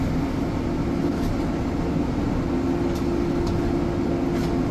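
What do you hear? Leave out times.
Schwebebahn suspended monorail car running.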